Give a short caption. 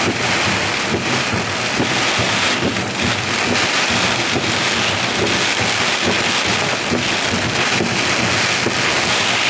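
Heavy thunderstorm downpour: a steady rush of rain with a dense patter of sharp drop hits close to the microphone.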